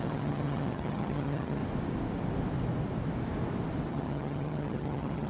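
Heavy surf from a typhoon swell breaking and washing over a rocky shore: a steady, unbroken rush of waves.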